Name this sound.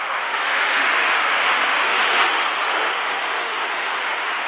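surf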